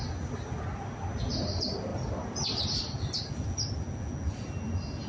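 House sparrows chirping: several short, high chirps, some in quick clusters, over a steady low rumble.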